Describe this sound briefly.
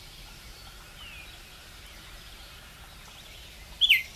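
Rose-breasted grosbeak (degollado) singing.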